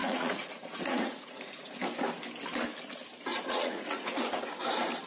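Steel spoon stirring thick meat qorma gravy in a steel pot as it fries: irregular scrapes and clinks of metal on the pot over wet sloshing and sizzling of the masala.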